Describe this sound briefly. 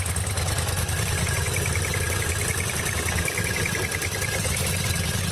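Twin-cylinder ATV engines idling.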